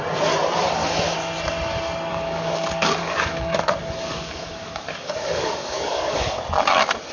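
Skateboard wheels rolling on a concrete bowl as the rider carves its walls, with two sharp clacks a little before the middle and a short louder scrape near the end.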